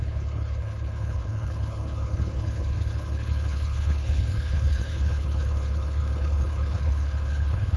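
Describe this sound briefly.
A Suzuki Carry's small three-cylinder engine idling steadily.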